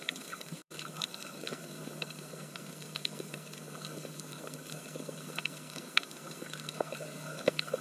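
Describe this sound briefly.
Underwater coral reef ambience picked up by a camera in its housing: a steady hiss scattered with sharp clicks and crackles.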